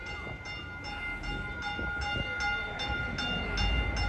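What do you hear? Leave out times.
Caltrain Stadler electric multiple unit pulling into the station.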